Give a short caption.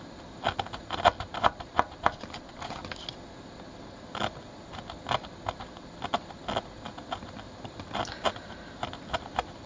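Blade scraping solder mask off a printed circuit board's copper track, baring it for a solder bridge: irregular short scratches and clicks, some in quick clusters.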